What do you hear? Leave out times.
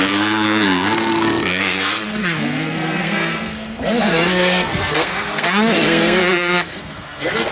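Dirt bike engines revving hard, their pitch climbing and dropping again and again with throttle and gear changes.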